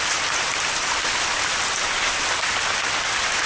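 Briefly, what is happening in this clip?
Steady rainfall: an even hiss dotted with many small, sharp drop ticks.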